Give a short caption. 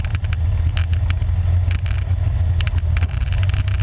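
Polaris 570 EPS ATV's single-cylinder engine running steadily at trail speed, with a heavy low rumble and a constant scatter of small clicks and knocks from the tyres on the gravel trail.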